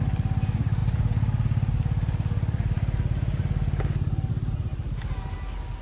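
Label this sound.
motorcycle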